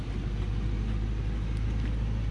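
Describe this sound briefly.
Diesel engine of a Hoa Mai truck loaded with acacia logs, running with a steady low drone as it crawls along a dirt hillside track.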